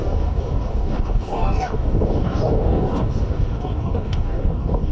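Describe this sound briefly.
Sportfishing boat's engines running steadily at low speed in gear, with wind noise on the microphone.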